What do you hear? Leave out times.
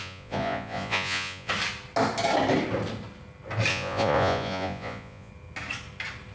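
A spoon scraping and knocking against the metal wok and pots of a homemade ice-and-salt ice-cream maker as frozen ice cream is scooped out, in irregular clinks and scrapes.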